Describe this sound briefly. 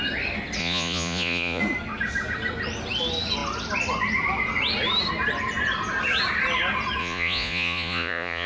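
Young white-rumped shamas singing, several at once in a dense, unbroken run of overlapping whistles, chatters and rapid trills.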